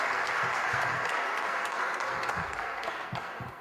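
Audience applause, starting abruptly and slowly dying away.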